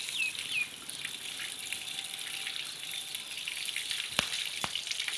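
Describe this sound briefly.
Birds chirping in short calls and quick runs, over water from a hose running and splashing onto a whole-house water filter cartridge as it is rinsed.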